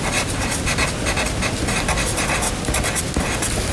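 A Caran d'Ache Luminance colored pencil scratching faintly on sketchbook paper as a word is handwritten.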